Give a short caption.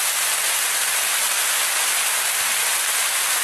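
Rows of fountain jets spraying up out of a shallow pool and splashing back.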